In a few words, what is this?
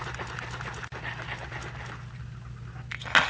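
aerosol can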